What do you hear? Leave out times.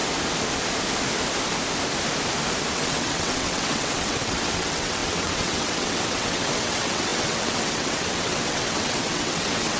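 Avalanche Falls pouring down a narrow rock gorge: a loud, steady rush of falling water.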